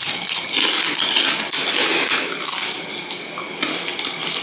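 Crunching of a bite of crisp, freshly deep-fried vegetable spring roll being chewed: the wrapper crackles in a quick run of crunches that fade after about three seconds.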